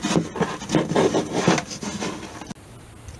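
Hands working a paper-towel-and-tape-wrapped pickup against a wooden archtop guitar body: irregular rubbing and rustling with light knocks. It cuts off abruptly about two and a half seconds in, leaving quiet room tone.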